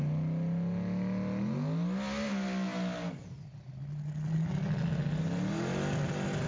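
Drag car engines revving hard during burnouts, the pitch climbing and held high with the hiss of spinning rear tires. The sound drops away about three and a half seconds in, climbs again, and cuts off near the end.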